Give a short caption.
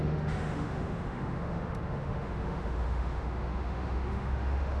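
Steady low rumble of motor vehicle engine noise outdoors, even in level throughout.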